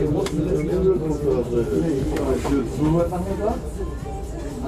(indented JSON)
{
  "title": "Helgoland, Deutschland - felsenkrug",
  "date": "2012-12-09 17:09:00",
  "description": "felsenkrug, bremer str. 235, 27498 helgoland",
  "latitude": "54.18",
  "longitude": "7.89",
  "altitude": "14",
  "timezone": "Europe/Berlin"
}